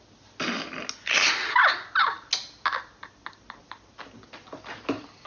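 A woman laughing: a few loud bursts of laughter with falling gasps in the first half, trailing off into short, quieter breathy pulses.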